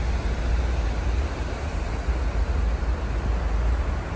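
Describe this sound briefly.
Steady wind rumble on the microphone on the open deck of a ferry under way, over a rushing noise of sea and wake.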